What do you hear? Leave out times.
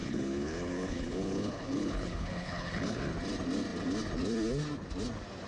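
Yamaha YZ250 two-stroke dirt bike engine being ridden hard along a trail, its pitch rising and falling again and again with the throttle and gear changes, over a constant rush of wind noise.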